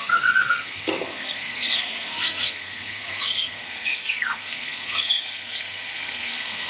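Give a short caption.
Several caged parrots chirping and calling.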